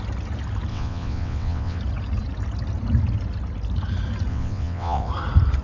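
Water running steadily through a garden pond's pump and filter plumbing, with a soft knock about five and a half seconds in.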